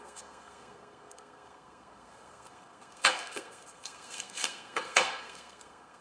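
A metal carpenter's square knocking and clattering against a wooden stool seat as it is turned and laid back down. It comes as a run of sharp knocks with short ringing tails over about two seconds, starting about halfway through.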